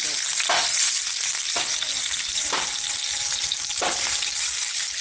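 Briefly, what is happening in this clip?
Sliced hotdogs frying in hot cooking oil in a pan: a steady sizzle, with a handful of sharp clicks scattered through it.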